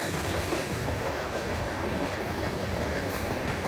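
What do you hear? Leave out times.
Freight train cars (tank cars and boxcars) rolling past.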